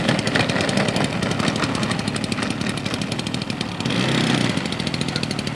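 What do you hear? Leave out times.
The model biplane's 60 cc two-stroke engine, converted from a Sachs Dolmar chainsaw, running with a fast buzzing beat as the plane lands and rolls across the grass.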